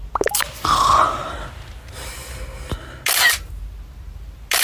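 A steady high chime fades out at the start. Two camera-shutter clicks follow later, about a second and a half apart.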